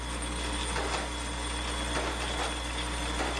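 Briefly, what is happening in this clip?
Centerless grinder parts feeder running.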